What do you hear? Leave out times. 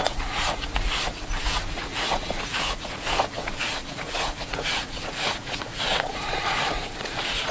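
Busy handling noise from dismantling antenna parts: a rapid, irregular run of scrapes, rubs and clicks.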